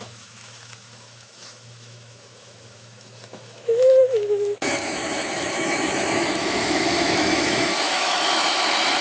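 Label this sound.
hair dryer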